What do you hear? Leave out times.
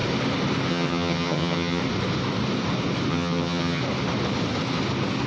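Open-top freight wagons of a very long freight train rolling steadily past at close range, a continuous rumble and clatter of wheels on rail.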